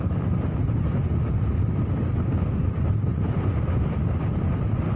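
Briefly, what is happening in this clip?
Suburban electric train running steadily at speed, heard from its open door: a loud, even rumble of the wheels on the track with a thin, steady high whine throughout.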